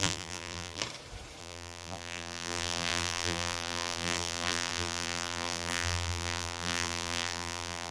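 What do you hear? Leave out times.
Chopped onion and ginger-garlic paste sizzling steadily in hot oil in a pan.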